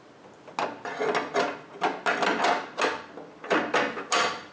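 Half-horsepower three-phase electric motor being set by hand into the Emco PC5 lathe's motor bracket: a run of knocks and scrapes as the motor body meets the bracket, starting about half a second in and ending shortly before the end.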